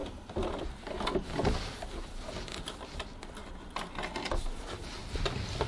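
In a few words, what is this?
sewing machine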